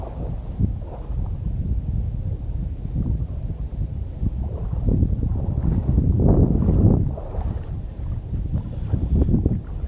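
Wind buffeting the microphone: a steady low rumble that gusts louder from about four and a half to seven seconds in.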